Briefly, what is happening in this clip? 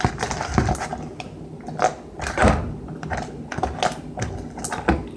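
Hands kneading and stretching sticky glue slime in a plastic bowl: irregular wet squelches, pops and clicks.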